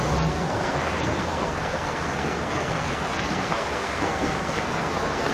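Floodwater flowing fast across a road: a steady rush of water.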